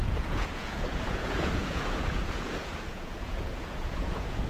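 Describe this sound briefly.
Wind buffeting the microphone over the rush and splash of water along the hull of a sailing yacht under way, swelling now and then as the boat meets the waves.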